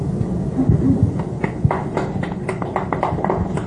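A low knock about a second in, then a dozen or so sharp clicks at irregular intervals over the next two seconds or so.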